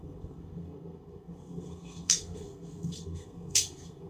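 Clear glitter slime being squeezed and worked by hand, giving soft crackling and two sharp pops or clicks, the loudest about two and a quarter and three and three quarter seconds in. A low steady hum runs underneath.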